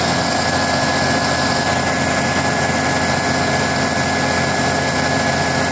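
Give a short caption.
Caterpillar 980B wheel loader's diesel engine starting and settling straight into a steady idle.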